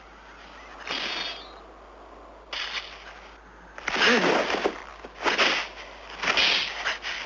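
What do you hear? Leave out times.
Sound of two men in a hand-to-hand sword fight: strained grunts and shouts with scuffling and a few sharp knocks, coming in repeated bursts.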